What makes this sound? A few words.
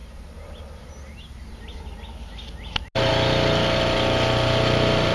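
bench buffer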